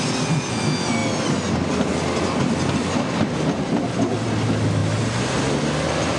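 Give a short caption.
Single-seat rock buggy's engine revving in repeated surges, its pitch climbing and falling back over and over as it crawls up rock ledges.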